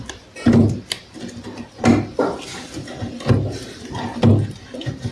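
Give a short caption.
A Siberian husky growling and grumbling in short irregular bursts, with a few sharp knocks against the wooden frame it is lying in.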